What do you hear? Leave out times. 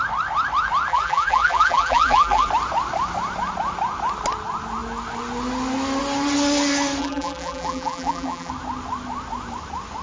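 Steady road traffic on a busy city boulevard.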